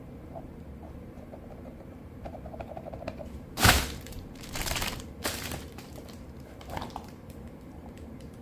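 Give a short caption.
Handling noise from a soft TPR rubber dinosaur hand puppet being squeezed and worked by hand: scattered small clicks and soft rubbing.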